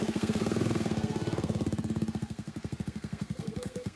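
Single-cylinder motorcycle engine running at low revs close by, a fast, even chugging pulse, as the bike is worked up over rocks.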